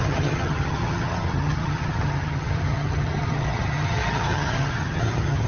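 Steady low rumble of a motor vehicle, with no sharp events.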